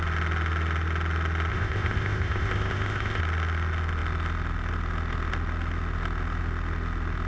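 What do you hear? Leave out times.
Light aircraft's piston engine and propeller running steadily in flight, heard from inside the cockpit as a continuous low drone.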